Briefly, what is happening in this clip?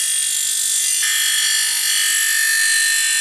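Villager VLN355 bench grinder running, its wire wheel scratching over the metal parts of an old blowtorch held against it to strip rust and tarnish: a steady motor hum under a high, hissing scrape.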